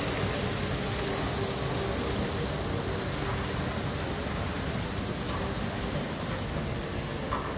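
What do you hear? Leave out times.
Street traffic on a wet, snowy road.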